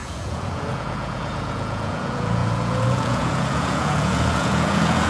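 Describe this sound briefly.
Engine of a Silverdalens Mekaniska Atlet 6-ton forklift running as the truck drives closer, growing steadily louder, with a faint whine that slides in pitch.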